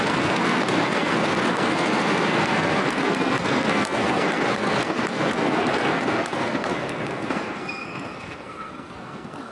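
Hall crowd cheering and beating inflatable clapper sticks (thunder sticks) together in a dense, rapid clatter, dying down about seven seconds in.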